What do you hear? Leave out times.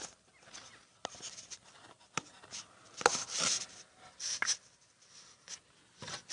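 Handling noise: irregular rubbing and scraping with several sharp clicks and knocks, from fingers moving over the camera and the car's body panel right at the microphone.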